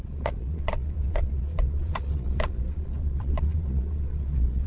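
Car interior rumble as the car rolls slowly over a stone-paved courtyard. A run of short, sharp clicks sounds about twice a second through the first few seconds.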